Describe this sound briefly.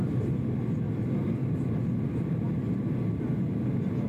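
Jet airliner cabin noise from a window seat over the wing: the engines and airflow make a loud, steady, low rumble in flight.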